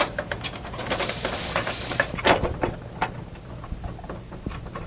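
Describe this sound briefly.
Hard plastic hamster cage parts clicking and knocking as they are handled and fitted together.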